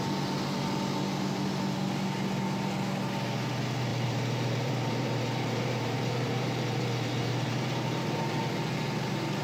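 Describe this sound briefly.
Micronizer (fine-grinding mill) and its centrifugal blower running steadily.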